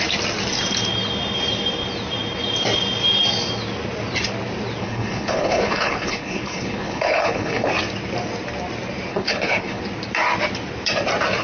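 Steel spoon stirring thin chicken curry in a pressure cooker, with sharp clinks and knocks of metal on the pot at scattered moments, the loudest about two and a half seconds in and around nine and a half seconds in.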